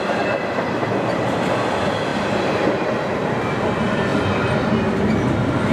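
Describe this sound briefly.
Double-stack container well cars of an intermodal freight train rolling past: a steady rumble and clatter of steel wheels on the rails, with scattered sharp clicks as the wheels cross rail joints.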